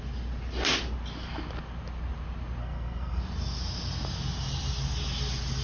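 A foam brush loaded with wood stain drawn along a wooden board, a faint, soft hiss that starts about three seconds in and carries on. A single sharp tap about half a second in.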